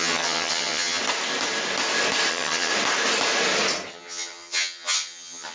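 A hammer beating rapidly on a laptop, about three sharp blows a second, stopping about four seconds in, followed by two more blows a second later.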